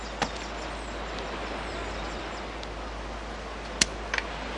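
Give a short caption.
Sharp dry clicks of a scoped rifle that fails to fire: a defective firing pin leaves only the click of the mechanism.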